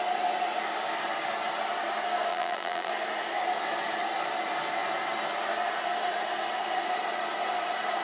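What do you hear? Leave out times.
Handheld hair dryer running steadily, a constant rush of air with a steady motor whine in it, drying a dampened paper page.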